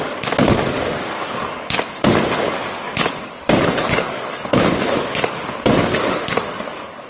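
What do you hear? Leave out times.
A 146-shot consumer firework cake ("2 Mins Potted Cake", LF-25146-1) firing.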